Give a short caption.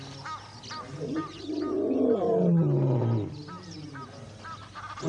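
Lioness roaring.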